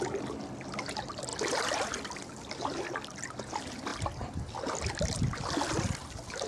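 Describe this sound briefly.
Water swishing and sloshing stride after stride as a person wades through shallow floodwater in waders.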